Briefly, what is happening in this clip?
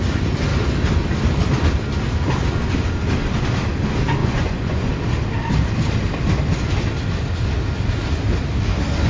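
Freight train of boxcars and lumber flatcars rolling steadily past, a continuous rumble with the wheels clicking over the rail joints.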